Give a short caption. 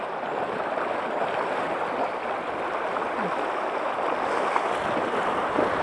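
Shallow river rushing steadily over a gravel riffle around a wading angler.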